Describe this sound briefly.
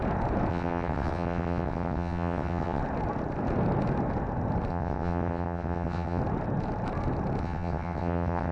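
Wind buffeting the microphone of a camera on a moving bicycle.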